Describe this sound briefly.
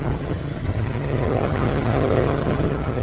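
Motorcycle engine running under way, its pitch rising and falling with the throttle, mixed with wind and road noise.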